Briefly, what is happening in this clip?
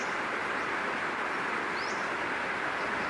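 Steady, even hiss-like outdoor background noise.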